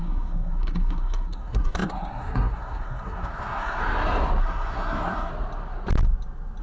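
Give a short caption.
Interstate traffic rushing past a car stopped on the shoulder, heard as a steady low rumble with trucks swelling by, while the car's hazard flasher ticks.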